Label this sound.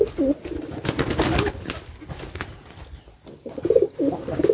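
pigeon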